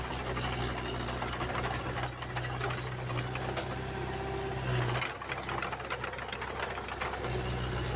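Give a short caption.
Komatsu bulldozer's diesel engine running steadily under load with a dense rattling clatter.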